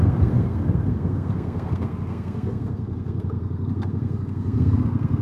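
Yamaha Ténéré 700's parallel-twin engine running at low revs with an even firing beat, getting quieter through the middle and picking up again near the end.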